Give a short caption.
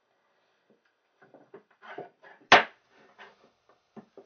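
Light wooden knocks and clicks as a wooden block and a small brass fitting are handled and fitted together on a workbench, irregular and spaced out.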